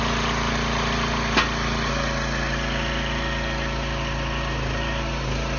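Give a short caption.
Small gasoline engine of a log splitter running steadily at constant speed.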